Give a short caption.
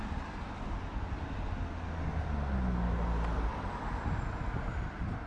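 Street traffic: a motor vehicle's engine drones past close by over the hiss of tyres on the road.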